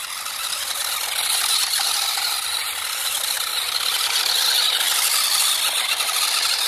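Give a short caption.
Electric RC drift car running: a high-pitched motor and gear whine with mechanical rattle.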